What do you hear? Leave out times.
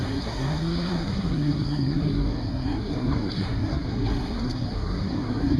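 Jet ski engine running, its pitch rising and falling with the throttle, under wind buffeting the microphone and the splash of choppy waves.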